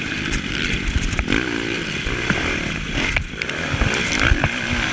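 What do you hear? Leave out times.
Kawasaki motocross bike's engine heard from its own handlebars, revving up and down with the throttle as it races over the dirt track, with repeated knocks from the bumps.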